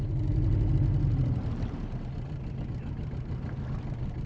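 Outboard motor running steadily on a small boat, a low even drone that swells a little in the first second and a half, then settles.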